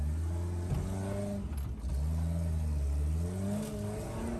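Off-road 4x4's engine revving as it is driven forward up a climb, its pitch rising and falling several times, with a short knock about a second in.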